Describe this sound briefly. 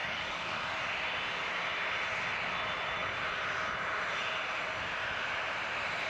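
Airbus A380's four jet engines at takeoff thrust.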